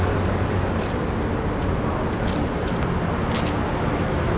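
Steady road traffic noise from a city street.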